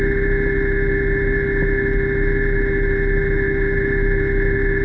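Underwater scooter (diver propulsion vehicle) electric motor running at a steady speed underwater, a constant high whine over a low churning rumble.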